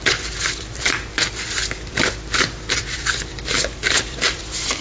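A deck of tarot cards being shuffled by hand: a quick string of short, sharp card clicks and slaps, about three or four a second.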